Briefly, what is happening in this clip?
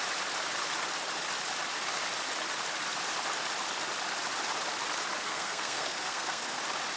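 A few short calls of Eurasian coots over quiet water.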